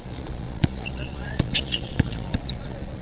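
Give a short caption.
Basketball bouncing hard on an outdoor court as a player dribbles.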